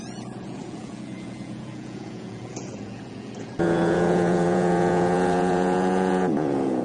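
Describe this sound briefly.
A boat's motor running steadily under way over water.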